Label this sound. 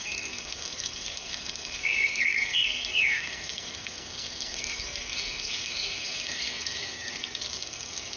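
ambient noise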